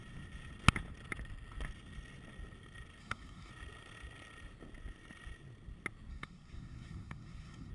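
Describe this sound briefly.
Skis sliding and carving over groomed snow: a steady scraping hiss mixed with wind, broken by sharp clicks and knocks.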